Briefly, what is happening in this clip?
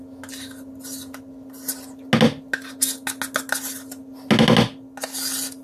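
A plastic sour cream tub being opened and a spoon scraping the sour cream out of it into a plastic mixing bowl.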